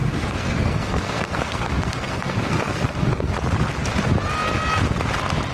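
Strong wind buffeting the microphone, with rain pattering and a Honda CRF250L single-cylinder off-road motorcycle running on the course. The rumble is heavy and uneven, with many small clicks of raindrops.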